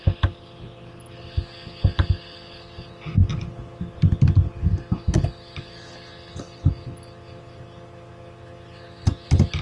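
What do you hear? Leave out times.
Laptop keyboard keys tapped in short, irregular clusters as a web address is typed, over a steady faint electrical hum.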